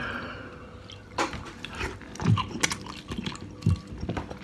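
A person eating spicy instant ramen noodle soup with chopsticks: quiet chewing and small wet sounds, with scattered little clicks from the chopsticks against the bowl.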